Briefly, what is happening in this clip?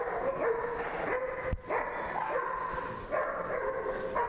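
Many dogs barking at once in a large indoor hall, overlapping into a near-continuous din with only brief lulls.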